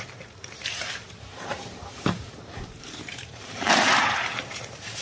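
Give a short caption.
Gloved hands squeezing and pressing sponges in a bucket of wet, foamy paste: irregular wet squishing, with several longer, louder squelches.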